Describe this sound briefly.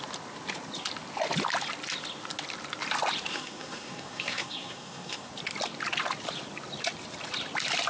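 A dog splashing about in a shallow muddy puddle: repeated, irregular sloshes and splashes of water.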